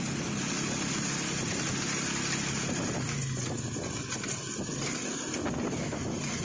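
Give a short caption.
Engine and road noise of a moving vehicle heard from on board.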